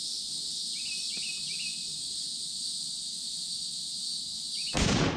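A single rifle shot from a 6.5 Creedmoor bolt-action Mossberg Patriot, about four and a half seconds in, dying away over most of a second. A steady insect buzz runs underneath before it.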